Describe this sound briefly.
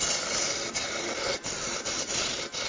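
Long-handled turning chisel cutting into a large spinning wooden log on a lathe: a steady, hissing scrape shot through with dense, irregular ticking as chips tear off.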